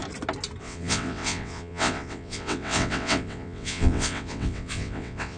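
Brass weight chain of a Seth Thomas chain-driven grandfather clock rattling and clicking in quick, irregular taps as it is handled after getting stuck, with a low thump about three and a half seconds in.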